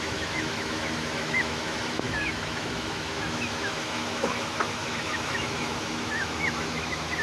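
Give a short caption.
A flock of young Light Sussex chickens, about nine weeks old, cheeping in many short high calls throughout, over a steady low hum.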